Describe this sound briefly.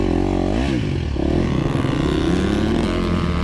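Dirt bike engine heard from the rider's own bike, revving up and down again and again as the throttle is opened and closed through the track's bumps and turns.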